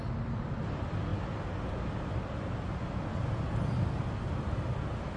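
Steady low rumble of outdoor urban ambience, with no distinct events.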